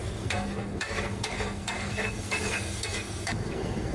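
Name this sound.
spatula on griddle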